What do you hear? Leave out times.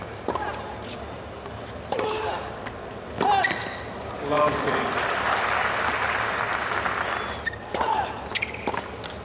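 Tennis rallies.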